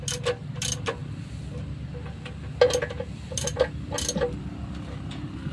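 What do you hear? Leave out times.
Old stationary engine running, a steady low hum with sharp irregular clicks and knocks from the machinery.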